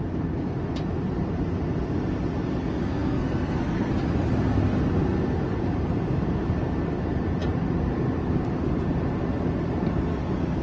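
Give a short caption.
Steady low mechanical rumble from running machinery, with a few faint clicks.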